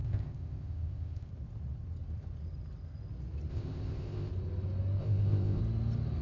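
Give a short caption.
Inside a moving car: low rumble of the engine and road noise, swelling and easing as the car speeds up and slows down in traffic.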